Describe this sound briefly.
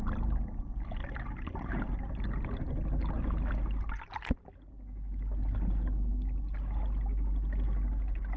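Water rushing and gurgling around a camera in its waterproof housing as it moves underwater: a loud, muffled rush with a deep rumble.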